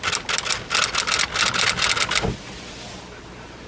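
A rapid run of sharp, bright clicks in quick clusters over the first two and a half seconds, then faint room tone.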